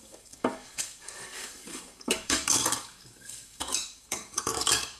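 Metal drain strainer clinking and knocking against a stainless steel kitchen sink: a run of sharp metallic clatters, busiest in the second half.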